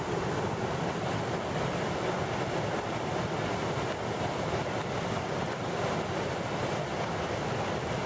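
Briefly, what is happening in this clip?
Floodwater of a swollen river rushing and churning over rapids, a loud, steady roar of whitewater.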